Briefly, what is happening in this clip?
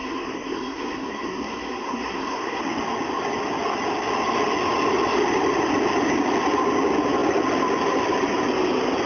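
JNR EF65 electric locomotive moving slowly under power as it hauls a rake of cars.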